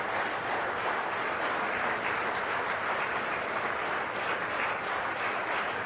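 A large seated audience applauding steadily, a dense even clatter of many hands clapping.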